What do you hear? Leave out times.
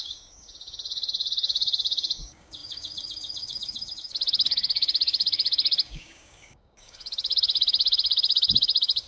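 Recorded pine warbler songs.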